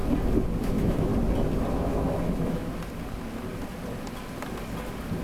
Brady Ave, Bozeman, Montana - Thunderstorm gearing up in Bozeman.
From a bedroom windowsill, a thunderstorm rolls across Bozeman.